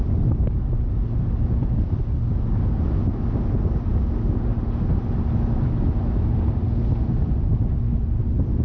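Wind buffeting the microphone on the bow of a moving small motorboat, with a steady low engine hum underneath.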